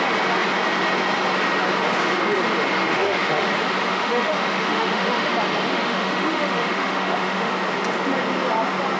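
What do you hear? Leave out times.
Jet airliner engines running at taxi power.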